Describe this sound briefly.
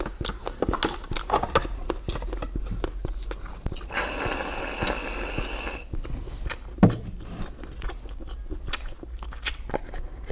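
Close-miked crunching, snapping and chewing of hard corn-cob-shaped candy, with many sharp crunches and two longer crackling stretches.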